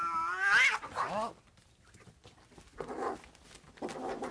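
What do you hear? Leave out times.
Domestic cats caterwauling in a standoff.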